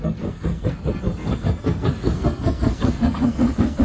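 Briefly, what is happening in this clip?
Steam locomotive exhaust beats with steam hissing as an Ivatt 2MT 2-6-2 tank engine pulls away with a train.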